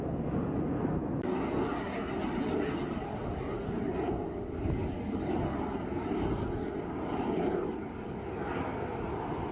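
Aermacchi MB-339 jet trainer's turbojet engine heard passing overhead: a steady, loud rushing jet noise, with a brighter hiss coming in about a second in.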